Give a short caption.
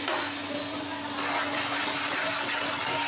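A hot food mixture sizzling steadily in a metal pot as water is poured in, while a metal slotted spatula stirs and scrapes it around the pot. A steady low hum runs underneath.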